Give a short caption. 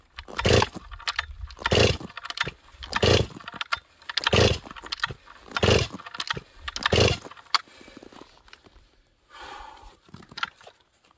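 Cold two-stroke chainsaw being pull-started again and again.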